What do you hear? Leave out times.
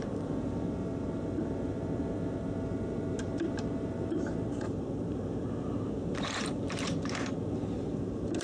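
HO-scale brass model steam locomotive running on track: a faint steady motor hum under irregular clicks and clatters.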